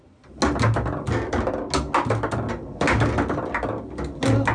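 Foosball game in play: irregular sharp clacks and knocks of the ball against the plastic players and table walls, with thuds of the rods, starting about half a second in after a brief hush.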